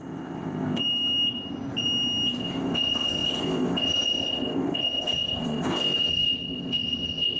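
Light rail car's door-closing warning: a high steady beep sounding about once a second, seven times, while the doors slide shut with a thud about five and a half seconds in. A low steady hum from the car runs underneath.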